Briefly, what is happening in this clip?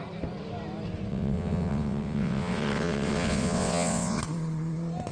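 Rally car racing along a gravel special stage, its engine note growing steadily louder as it approaches, with a rising rush of noise at its loudest.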